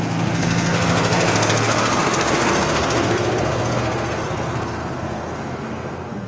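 An SUV driving past on a snowy road: engine and tyre noise swell to a peak one and a half to two and a half seconds in, then fade as it moves away, with a fast even rattle at the loudest point. A short low thump sounds right at the start.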